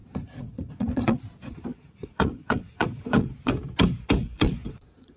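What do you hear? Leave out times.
Bamboo being chopped with a blade.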